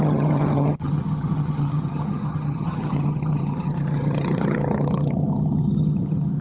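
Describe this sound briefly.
Motorcycle engines running on the move, pitch rising and falling as the bikes are revved and shifted, under a steady rush of wind.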